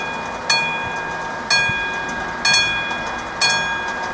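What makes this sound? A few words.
crossing bell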